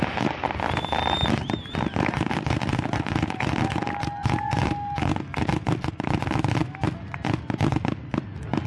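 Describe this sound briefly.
A fireworks display going off in a rapid, continuous barrage of bangs and crackles.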